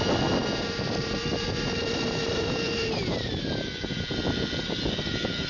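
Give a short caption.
Synergy N5 nitro RC helicopter in flight, its engine and rotor head holding a steady pitch that wavers now and then, with the head speed running low so the engine bogs under load.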